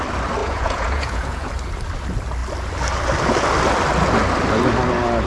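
Sea water washing and lapping against a breakwater, a steady wash that grows a little fuller after about halfway, with wind rumbling on the microphone underneath.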